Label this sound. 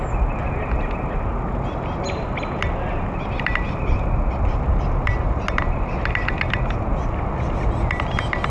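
river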